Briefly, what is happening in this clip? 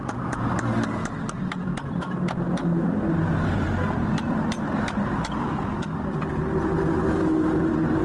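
Hammer blows on a steel drift knocking at the universal joint of a truck drive shaft, metal on metal, in an irregular run of sharp taps. Under them runs a steady engine hum.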